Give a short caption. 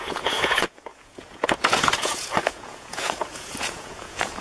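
Footsteps crunching irregularly on rough ground.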